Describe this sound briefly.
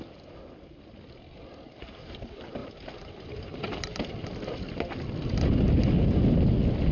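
Downhill mountain bike at speed over rough dirt trail: a low wind rush on the helmet camera's microphone with the bike rattling and clicking over bumps.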